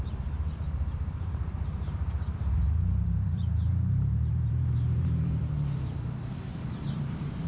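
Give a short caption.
Low rumble of city traffic.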